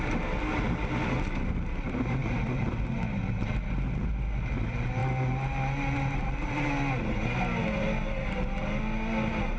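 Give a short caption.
Renault Clio 2 Super1600 rallycross car heard from inside its cabin: the 1.6-litre four-cylinder engine running hard, its revs climbing and dropping again and again through the gear changes.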